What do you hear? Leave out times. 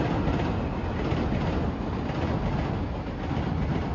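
Hankyu electric train passing over a railway bridge.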